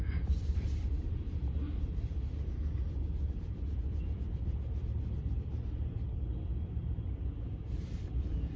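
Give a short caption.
Freight train of tank cars rolling past: a steady low rumble of steel wheels on rail, with a few brief scraping noises now and then.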